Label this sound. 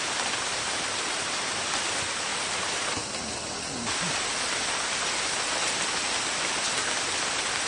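rain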